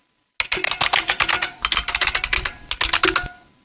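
Typing on a computer keyboard: a quick run of keystrokes, entering a password, lasting about three seconds and ending with the Enter key.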